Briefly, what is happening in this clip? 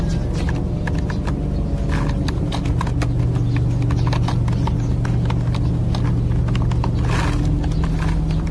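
Typing on a computer keyboard: quick, irregular keystroke clicks, faint, over a low steady hum.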